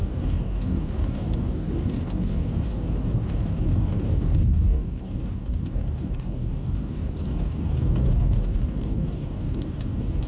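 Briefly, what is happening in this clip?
Rainy-weather outdoor ambience.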